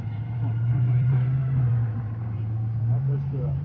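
A school bus's engine running on the nearby road, a loud low drone that swells in the middle and steps up in pitch about three seconds in as it pulls away.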